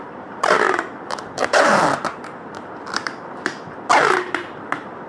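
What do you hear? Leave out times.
Packing tape being pulled off its roll and pressed onto a cardboard box.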